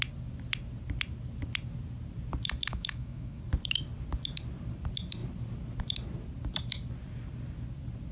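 A series of short, sharp clicks: four evenly spaced single clicks about half a second apart, then louder clicks, mostly in quick pairs and a triplet, until about six and a half seconds in.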